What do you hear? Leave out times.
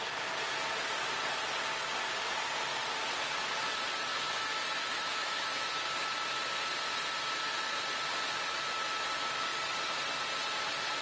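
Helicopter in flight heard from inside the cabin: a steady rush of engine and rotor noise with several constant whining tones over it.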